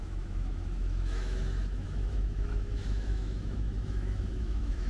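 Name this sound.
boat engine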